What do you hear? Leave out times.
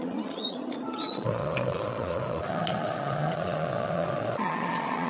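Kitchen knife chopping green chillies on a wooden cutting board, a quick run of sharp taps.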